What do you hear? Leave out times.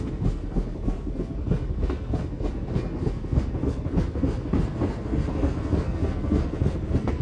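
A train rolling along the track: a steady rumble with a rapid run of sharp clicks from the wheels passing over rail joints.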